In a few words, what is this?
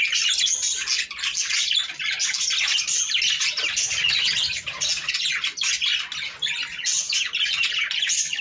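budgerigar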